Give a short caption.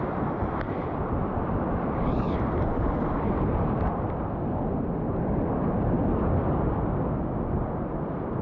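Whitewater rapids rushing loudly and steadily around a kayak, heard close to the water from the boat as it runs through the foaming river.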